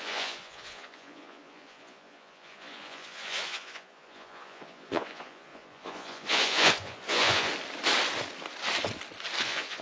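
Footsteps crunching through dry fallen leaves: a few scattered steps at first, then a steady walking pace in the last few seconds.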